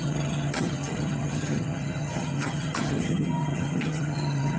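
Murmur and shuffling of a gathered crowd outdoors, with several sharp knocks or clicks scattered through and a faint steady tone lasting about a second and a half in the second half.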